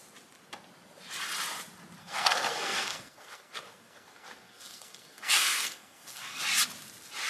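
Heavy canvas tarp rustling and crinkling in about five short bursts as it is pulled and smoothed over a rope ridgeline.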